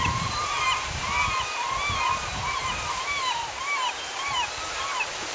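Gulls calling in a rapid series of rising-and-falling cries, about two a second, over the steady rush of the creek's falls. The calls stop about four and a half seconds in.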